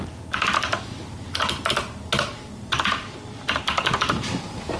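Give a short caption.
Typing on a Keychron tenkeyless mechanical keyboard fitted with swapped switches and keycaps.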